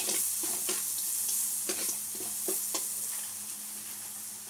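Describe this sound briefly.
Ginger, garlic and onion sizzling as they sauté in oil in a metal pot, while a metal spoon stirs and clinks against the pot's sides in quick, irregular knocks.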